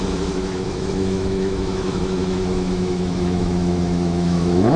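Motorcycle engine running at a steady pitch while riding along, then a sharp throttle rev near the end that sends the pitch shooting up.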